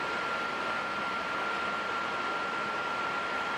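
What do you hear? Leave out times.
Jet engines of a Skymark Airlines Boeing 737-800 running at idle.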